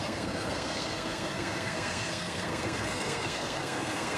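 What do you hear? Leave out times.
Intermodal freight train's well cars rolling past close by: steel wheels rumbling and clacking on the rails, with thin, high-pitched wheel squeal running through it.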